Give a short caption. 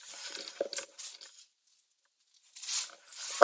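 Irregular scuffing and crunching of a person climbing and crawling through a narrow concrete passage over grit and broken brick, with clothing brushing the walls and a few sharp clicks.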